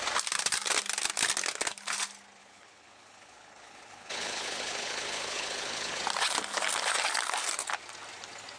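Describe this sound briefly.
A car tyre rolling slowly over plastic toys and plastic bottles packed with water beads, crushing them with repeated cracking and crunching, over the car's engine idling.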